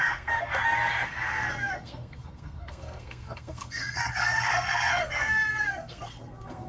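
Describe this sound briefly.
Roosters crowing.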